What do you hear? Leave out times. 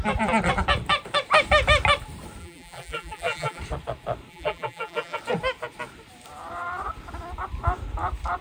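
Domestic geese honking in runs of repeated calls, mixed with chickens clucking.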